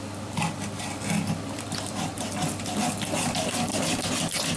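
A large kitchen knife saws through a raw whole chicken along the breast on a wooden cutting board. It makes a series of short crunching clicks that come faster and louder over the last couple of seconds.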